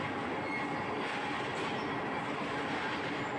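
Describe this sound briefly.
Steel rolling mill running: the cooling bed and its roller table carrying red-hot steel bars make a steady, loud mechanical din with faint metallic knocks now and then.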